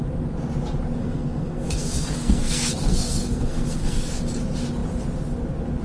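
Pen and ruler scratching and rubbing against a sheet of drawing paper, in a scratchy burst of about three and a half seconds that starts about one and a half seconds in, over a steady low hum.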